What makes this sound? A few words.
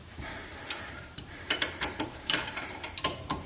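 hex key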